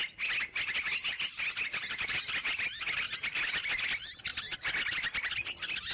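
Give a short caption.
Lure recording of trucukan (yellow-vented bulbuls) calling: a dense, nonstop chatter of many overlapping high calls, played very loud.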